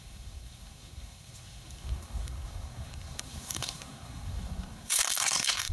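Ice glaze from freezing rain on grass blades cracking and crunching under a pressing stick: one loud crackling burst, under a second long, near the end. Before it, a few faint ticks over a low rumble.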